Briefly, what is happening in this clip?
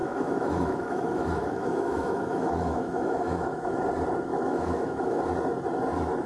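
Large, slow-running stationary engine.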